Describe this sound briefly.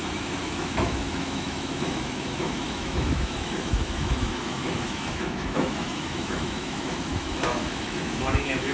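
Room noise.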